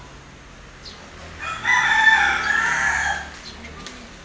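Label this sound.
rooster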